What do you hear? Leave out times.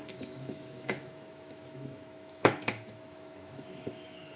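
Battery spot welder firing through two handheld pens.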